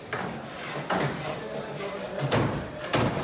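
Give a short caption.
Large knife chopping through a stingray onto a cutting board: a few light knocks.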